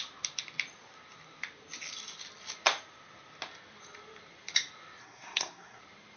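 Sharp small clicks and taps of hard plastic, with a short crinkle of plastic packaging a little after one and a half seconds in, as a small super glue tube is taken from its blister pack and handled.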